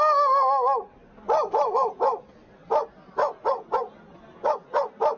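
A dog gives a long, wavering howl lasting about a second. It then breaks into a run of short, sharp barks in quick bunches of two to four: an agitated dog fussing.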